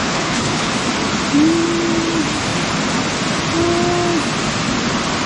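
Waterfall pouring into a rock pool: a steady rush of falling water. Two short held tones, each under a second long, sound over it about two seconds apart.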